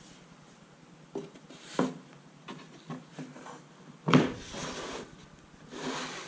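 Wooden crosscut sled handled on a table saw top: a few scattered knocks of wood, the loudest a sharp thump about four seconds in, followed by two short scraping slides.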